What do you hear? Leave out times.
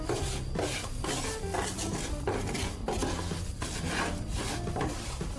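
A spoon stirring and scraping a wet mix of crushed brick, salt and garlic in a plastic tub, in a quick run of repeated gritty strokes.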